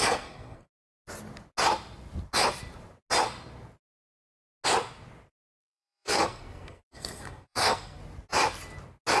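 A man's short, sharp breaths during kettlebell clean and press reps: about a dozen, unevenly spaced, each starting abruptly and trailing off.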